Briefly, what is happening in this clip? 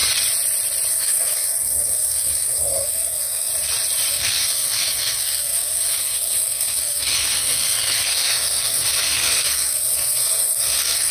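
Flour-dredged Black Sea gobies sizzling in oil in a frying pan, a steady hiss with crackling.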